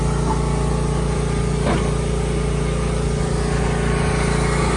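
Small engine running steadily at an even speed, with two short knocks about two seconds apart.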